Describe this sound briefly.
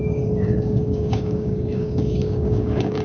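Stainless steel kitchen tongs clicking and scraping against a stone mortar and a plastic tub as fried tofu pieces are tossed and lifted, with a few sharp clicks, over a steady low hum.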